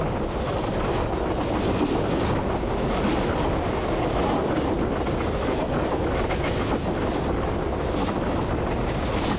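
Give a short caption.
Train cars rolling directly over a camera lying between the rails: a steady close rumble of steel wheels on the rails, with irregular clacks as the wheelsets pass.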